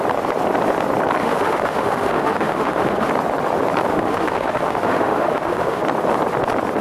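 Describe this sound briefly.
Steady rushing road and wind noise of a vehicle travelling along a city street.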